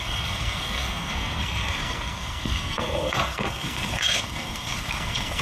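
Food frying in pans on a campfire griddle, a steady sizzle, with a few metal clinks of pans and utensils between about two and a half and four seconds in.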